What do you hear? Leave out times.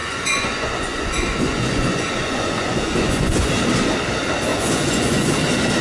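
Amtrak passenger train passing at speed.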